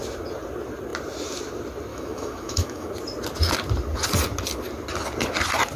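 Handling of a Blu-ray disc package: a few sharp plastic clicks and short scrapes as a disc is pried off its hub in the cardboard digipak and lifted out. The clicks cluster in the second half.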